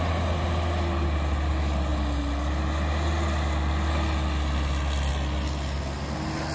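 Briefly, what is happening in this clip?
Caterpillar diesel excavator working, digging and swinging to load a dump truck: a steady diesel drone with a hydraulic whine on top that wavers and dips in pitch now and then. A few faint knocks stand out here and there.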